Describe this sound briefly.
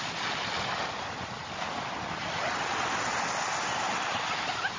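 Small waves breaking and washing up onto a sandy shore.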